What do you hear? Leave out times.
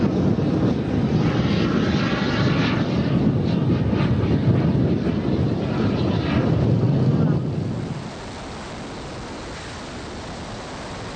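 Four JetsMunt 160 model gas turbines of a giant 1/5-scale Avro Vulcan RC jet, flying past with a loud jet rush whose pitch shifts as the aircraft passes.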